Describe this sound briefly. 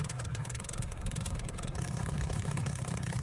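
The 1946 Fairchild 24's engine being cranked by its starter, a whine that falls and recovers in a rhythm as the propeller turns over.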